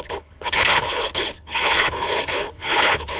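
A cutting tool scraping a shale armlet as it turns on a pole lathe, in repeated rasping strokes about once a second with short pauses between them as the lathe reverses.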